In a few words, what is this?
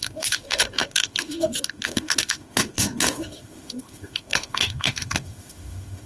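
plastic packaging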